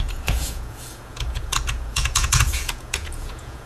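Computer keyboard being typed on: a quick run of key clicks about two seconds in, entering a figure into a spreadsheet cell.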